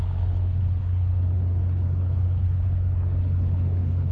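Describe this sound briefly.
Refrigerated trailer's reefer unit running steadily, a loud low hum.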